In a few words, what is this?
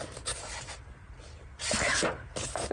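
paper pages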